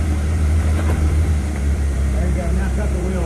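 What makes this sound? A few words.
car engine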